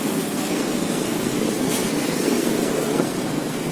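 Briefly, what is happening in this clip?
Steady background noise of a busy street, with a few faint clicks.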